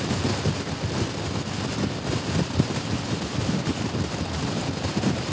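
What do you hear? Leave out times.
Wind rushing and buffeting over the microphone of a Honda Forza scooter at riding speed, with engine and road noise beneath it.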